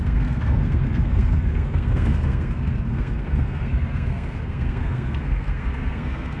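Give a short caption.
Mercedes-Benz O500U bus's OM936LA Bluetec6 diesel engine, a straight-six, with its Voith DIWA.6 automatic gearbox, running as the bus drives along, heard inside the passenger cabin as a steady low drone with road rumble.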